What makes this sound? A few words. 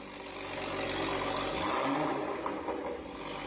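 car exhaust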